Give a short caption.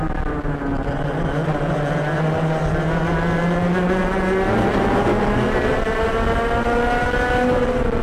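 Racing kart engines heard from inside the driver's helmet under full racing load.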